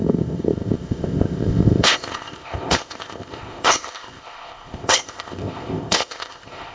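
Cobra CA .380 semi-automatic pistol firing five .380 ACP rounds about a second apart, the first about one and a half seconds in. This is a test fire after the feed ramp was sanded and polished to cure failures to feed and eject.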